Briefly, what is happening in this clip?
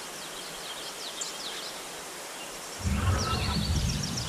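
Small birds chirping and trilling in short, quick phrases.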